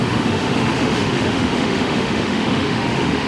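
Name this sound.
diesel locomotive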